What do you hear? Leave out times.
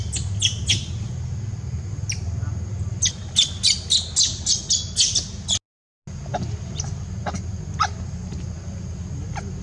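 High-pitched animal chirps and squeaks in quick strings, with a few falling whistle-like calls, over a steady low rumble.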